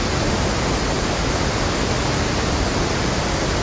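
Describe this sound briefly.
Kaveri river in flood below Mettur dam.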